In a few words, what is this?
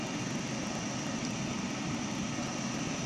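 machine noise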